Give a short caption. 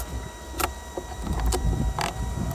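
Scattered light knocks and clicks of wooden strips and hand tools being handled and set down on a plywood boat floor.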